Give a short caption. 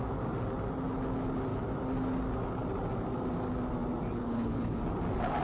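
Car on the move: steady, loud engine and road noise with a faint hum that comes and goes.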